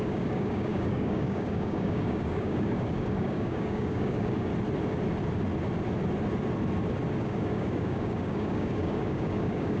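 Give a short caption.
Steady rumble of a Boeing 787-8 airliner's jet engines running.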